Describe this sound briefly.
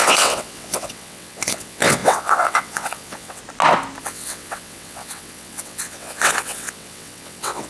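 A hard plastic surprise-egg capsule and the small plastic toy inside it being handled: bouts of scraping and crackling plastic.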